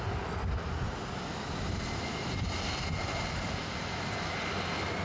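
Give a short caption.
Boeing 737-400 CFM56 turbofan engines spooling up.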